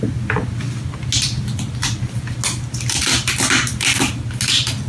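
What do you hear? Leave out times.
Cooked Dungeness crab shells cracked and snapped apart by hand.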